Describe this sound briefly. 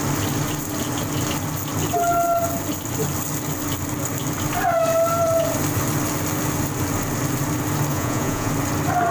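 Vegetable pieces frying in oil in a wok, a steady sizzling hiss. Short pitched whistle-like calls sound over it.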